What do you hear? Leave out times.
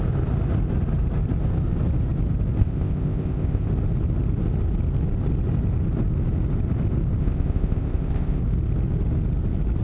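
Boeing 747-400's jet engines running at low power, heard inside the cabin as a steady low rumble while the airliner taxis.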